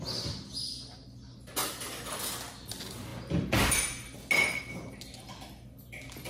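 Light clicks, taps and scuffs of a kitten and a puppy moving about on a hard laminate floor, with a few sharper knocks, the loudest about three and a half seconds in and another with a brief high ring just after.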